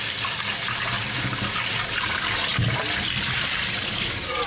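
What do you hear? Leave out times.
Kitchen tap running hard into a stainless steel bowl in the sink while cabbage kimchi is rinsed by hand.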